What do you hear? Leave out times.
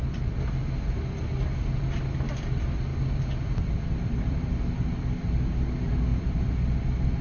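Steady low rumble inside an Airbus A330-200 cabin as the airliner is pushed back along the ramp.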